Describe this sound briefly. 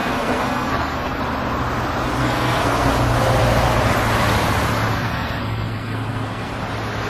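Busy city road traffic.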